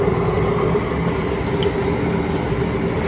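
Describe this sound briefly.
Outdoor propane jet burner under a crawfish boil pot, running steadily with a constant low rumble and hum.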